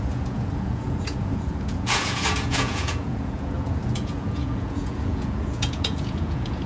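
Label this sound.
rotisserie spit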